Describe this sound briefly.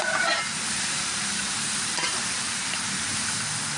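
Chicken pieces and ginger sizzling in an aluminium wok while a metal spatula stirs and scrapes them around the pan, with short squealing tonal sounds coming and going several times.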